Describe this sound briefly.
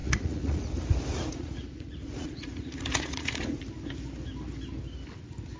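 Rustling and scattered light clicks and knocks as a fishing rod and tackle are handled in long grass, over a steady low rumble.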